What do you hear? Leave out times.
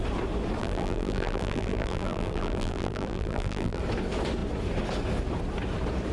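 London Underground escalator running: a steady rumble with scattered clicks and clatter from the moving steps.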